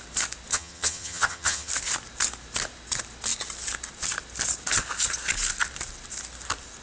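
A Marseille tarot deck being shuffled by hand: a steady run of quick, irregular card snaps and flicks, several a second.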